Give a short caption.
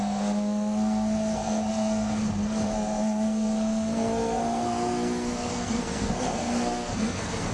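Racing Hillman Imp's 1150cc rear-mounted four-cylinder engine running hard at racing revs, heard from inside the cabin.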